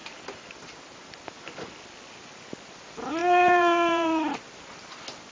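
An orange tabby domestic cat gives one long meow, a little over a second long, about halfway through, holding its pitch and dipping slightly at the end.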